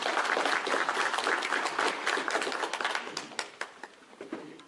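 Audience applauding at the end of a speech, dying away near the end.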